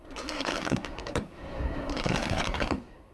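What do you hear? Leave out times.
Firework cake, a Frozen Sun fan barrage, firing its tubes in turn.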